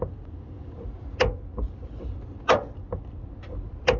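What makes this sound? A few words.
car door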